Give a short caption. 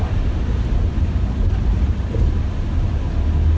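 Interior sound of an Alexander Dennis Enviro400H double-decker bus with BAE Systems hybrid drive under way and driven hard: a heavy, steady low rumble from the drivetrain and road.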